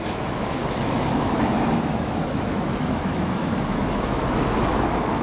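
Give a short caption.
Road traffic.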